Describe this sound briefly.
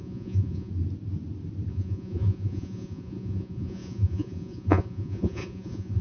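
A steady low rumble of background hum.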